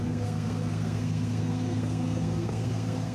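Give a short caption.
Engine and road noise of a moving road vehicle heard from inside it: a steady low hum at constant pitch over a broad rushing noise.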